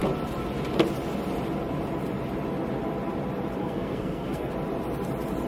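Steady road and engine noise inside a moving car on a wet road, a low even rumble, with one short sharp click about half a second in.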